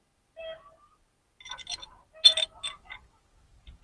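Light metal clinks and rattles of a steel gate hinge being fitted by hand onto a metal tube gate: a few scattered, faint ringing taps, most of them bunched about two to three seconds in.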